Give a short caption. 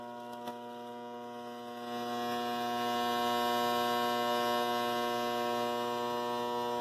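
High-frequency solid-state Tesla coil (about 9 MHz) running continuously.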